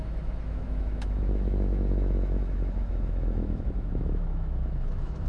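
A 1987 International Paystar dump truck's engine running under way, heard from inside the cab as a steady low drone. A rougher stretch runs through the middle, and the engine note changes about four seconds in.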